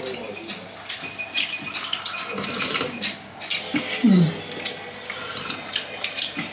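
Sounds of a family meal at the table: small clinks of spoons and forks against plates and bowls, with sipping from a cup. A short low murmur about four and a half seconds in.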